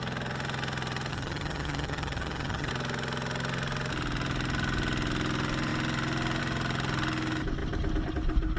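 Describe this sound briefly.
Single-cylinder Kubota diesel engine of a two-wheel walking tractor running under load as it hauls a loaded trailer through mud.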